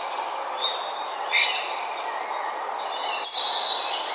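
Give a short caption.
A chorus of small birds chirping and trilling over a steady background hiss, with a couple of louder chirps standing out.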